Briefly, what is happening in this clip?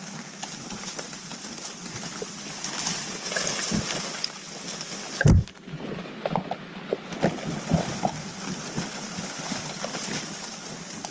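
Agile mangabeys moving over dry leaf litter and twigs close by: rustling and scattered twig snaps.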